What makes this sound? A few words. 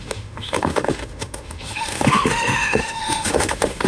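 rooster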